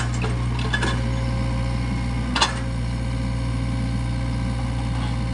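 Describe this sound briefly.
SANY SY55C mini excavator's diesel engine running steadily while it digs wet mud, with scattered sharp metallic clanks and knocks from the working arm and bucket, coming in small clusters a few times.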